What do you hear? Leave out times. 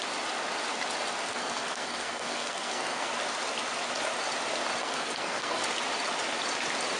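Heavy hurricane rain hissing steadily, with scattered sharp drop ticks.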